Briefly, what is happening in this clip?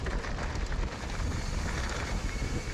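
Wind rushing over an action camera's microphone as a mountain bike rolls fast down a dirt trail, with tyre and trail rumble underneath and a few short knocks as the bike goes over bumps.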